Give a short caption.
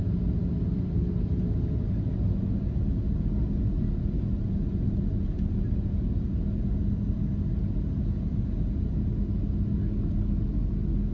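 Cabin noise of a Boeing 737-700 with its CFM56-7 engines running: a steady loud rumble with a low hum.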